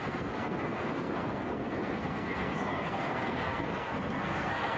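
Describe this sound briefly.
Airbus A321 airliner's jet engines passing low on final approach: a steady rushing noise with a faint high whine that slowly falls a little in pitch.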